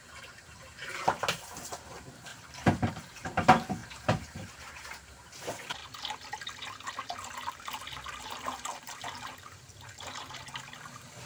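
Water running from a hose into a washing machine tub. There are several sharp knocks and clatters in the first half.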